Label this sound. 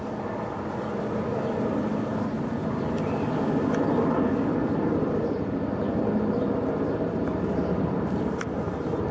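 helicopter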